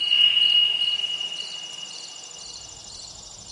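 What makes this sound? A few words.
ringing tone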